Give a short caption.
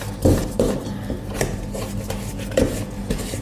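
Wooden spoon creaming butter and sugar in a stainless steel bowl.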